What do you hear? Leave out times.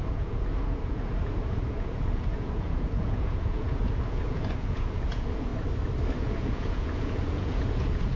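Steady wind noise buffeting a cyclist's action-camera microphone while riding, a heavy low rumble that flutters in level.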